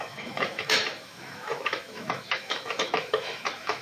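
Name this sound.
blender buttons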